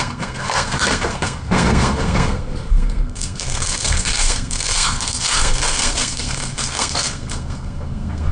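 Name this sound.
card pack wrapper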